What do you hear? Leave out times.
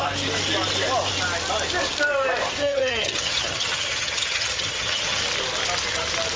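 Military vehicles driving slowly past on a muddy track.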